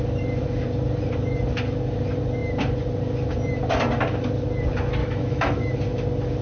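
White Knight tumble dryer running: a steady motor hum as the drum turns, with a few knocks as the load tumbles, the loudest about five and a half seconds in, and a faint high chirp about once a second.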